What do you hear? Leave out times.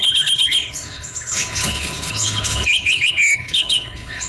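Caged male green leafbird (cucak ijo) singing a varied, fast run of chirps, trills and whistles, with other small birds chirping alongside.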